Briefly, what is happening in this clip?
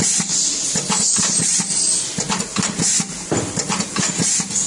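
O-ring assembly machine running: a rapid, irregular clatter of clicks and knocks from its mechanism over a steady hum and a faint high whine.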